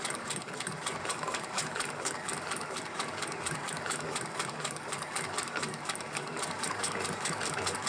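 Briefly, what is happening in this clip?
Vintage Singer 201K hand-crank sewing machine stitching through fabric.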